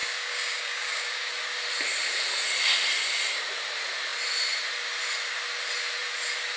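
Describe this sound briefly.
Eight-nozzle pneumatic liquid filling machine running as it fills a row of bottles: a steady rushing noise of liquid streaming through the nozzles into the bottles, over a faint steady hum.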